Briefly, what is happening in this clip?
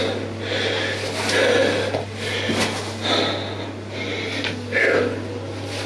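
A man's hard breathing while exercising.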